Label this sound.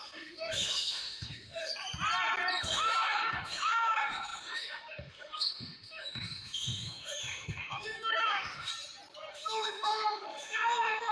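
basketball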